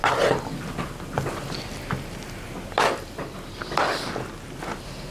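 Pasta salad being tossed by hand in a large bowl, with several sharp knocks a second or so apart and short bursts of rustling as the pasta and chopped ingredients are turned over.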